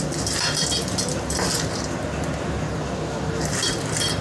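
Soaked rice being squeezed and rubbed by hand in a stainless steel bowl to crush the grains coarse: a few soft scrapes and clicks against the steel in the first couple of seconds, then mostly quiet with one more click near the end.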